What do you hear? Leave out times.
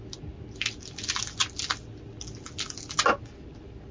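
Scattered small clicks and crunching.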